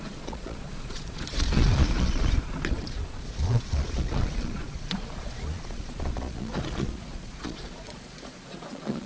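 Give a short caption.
Water lapping and splashing against the hull of a drifting fishing boat, with scattered small clicks.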